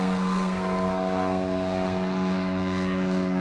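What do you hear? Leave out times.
The large-displacement petrol engine and propeller of a 50% scale clipped-wing Piper Cub RC plane in flight, rising and falling in pitch and loudness as it manoeuvres.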